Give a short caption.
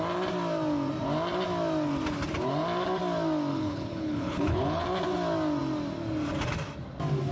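Audi RS4 Avant's twin-turbo V6 revved again and again while parked, heard close at the tailpipes.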